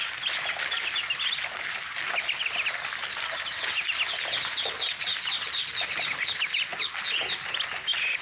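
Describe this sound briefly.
A flock of young Muscovy ducks peeping.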